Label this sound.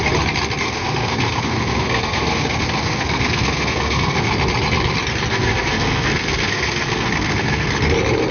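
car engine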